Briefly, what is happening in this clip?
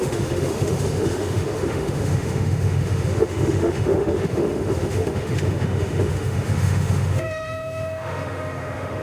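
Narrow-gauge train of two Lxd2 diesel locomotives rumbling along.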